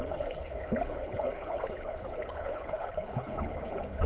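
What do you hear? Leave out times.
Water sloshing and gurgling, heard muffled from underwater, with frequent dull low knocks.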